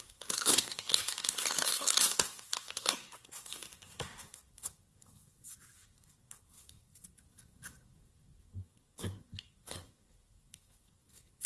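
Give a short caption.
Slime and clay being squeezed and pulled apart by hand close to the microphone, giving many small sticky crackles and pops.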